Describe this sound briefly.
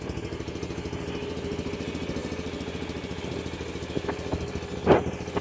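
John Deere 140 garden tractor's single-cylinder Kohler engine running steadily while the tractor is driven slowly.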